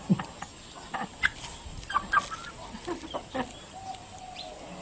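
Chicken clucking in short, scattered calls, with one longer, steadier call about four seconds in.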